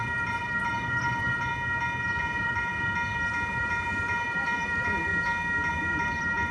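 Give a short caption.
Level crossing bells ringing steadily as a KiwiRail DL-class diesel-electric locomotive hauls a container freight train through the crossing.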